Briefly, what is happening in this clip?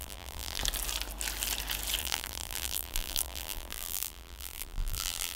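A spatula beating flour into hot butter and water in a metal saucepan to make choux pastry dough.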